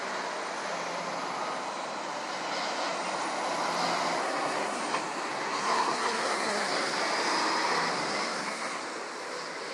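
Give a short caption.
Street traffic at an intersection.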